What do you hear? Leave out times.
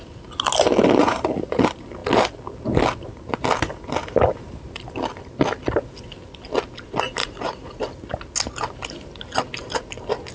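Pani puri being eaten close to the microphone: crisp, hollow fried puris crunching between the teeth, with steady chewing and many small sharp crackles.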